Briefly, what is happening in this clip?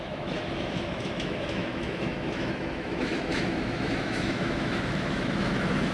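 ČSD T458.1 diesel-electric locomotive running as it moves slowly past with a passenger coach, its engine note shifting in pitch, with wheels clicking over the rails.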